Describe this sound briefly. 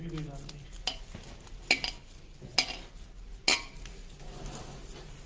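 Metal utensil clinking against steel cookware.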